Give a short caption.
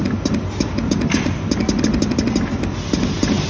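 Multi-colour PVC dispensing machine running as its nozzle gantry fills a patch mould: a steady mechanical running noise with dense, irregular rapid clicking over it.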